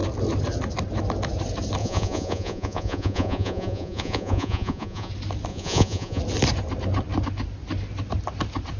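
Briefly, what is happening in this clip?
Guinea pig chewing fresh grass blades: a faint, fast run of small crunching clicks.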